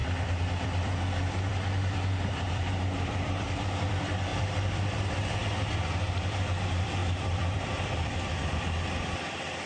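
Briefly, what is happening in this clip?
Heavy diesel earthmoving machinery running, with a deep, steady engine drone.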